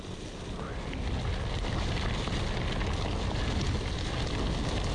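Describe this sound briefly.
Wind rushing over a GoPro action camera's microphone on a mountain bike, with the tyres rolling over wet, muddy trail.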